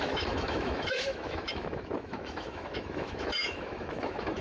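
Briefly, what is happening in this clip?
A 2 ft gauge Avonside steam locomotive and its train running along the track: a steady rumble and rattle of wheels and coaches, with sharp clacks now and then over the rail joints.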